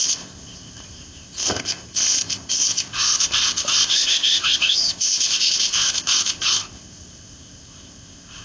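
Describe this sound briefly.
Frogs calling in fast pulsing trills that start and stop in bouts, with a few bird chirps.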